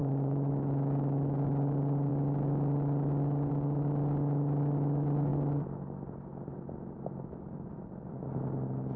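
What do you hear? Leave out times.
1979 Datsun 280ZX's L28 inline-six, on triple Weber carbs, running through a 6-2-1 header and HKS Hi-Power 2.5-inch exhaust at a steady cruise.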